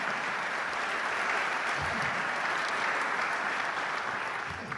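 Audience applauding in a large hall, with one person clapping close to the microphone; the applause dies away near the end.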